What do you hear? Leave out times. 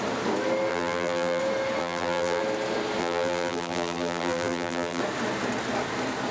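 Model train sounds on an O scale layout: a steady clatter of running trains.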